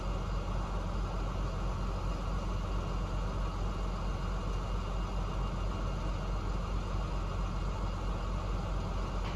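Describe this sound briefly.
KamAZ truck's diesel engine running steadily.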